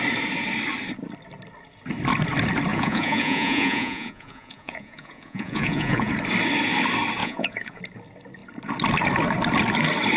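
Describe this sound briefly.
Scuba breathing through a regulator underwater.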